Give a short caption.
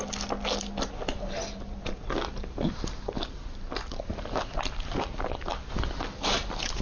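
Close-miked eating sounds: marinated raw shrimp being peeled by hand and chewed, with many wet clicks, crunches of shell and smacking.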